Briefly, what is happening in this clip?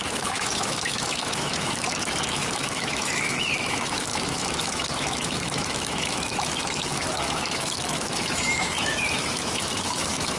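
Shallow stream water trickling steadily over rocks into a pool.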